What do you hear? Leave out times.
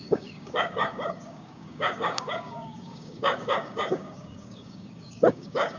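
Dogs barking in repeated bouts of short barks.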